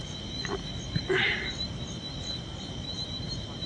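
Crickets chirping steadily, a high pulsing trill over a low background rumble. About one and a half seconds in there is a short knock followed by a brief louder sound.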